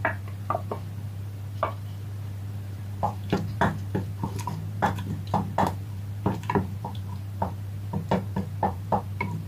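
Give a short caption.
Wooden spoon knocking and scraping against a stainless steel pot as a thick cooked pepper and tomato mixture is stirred and mashed.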